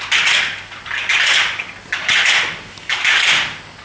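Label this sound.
wooden slats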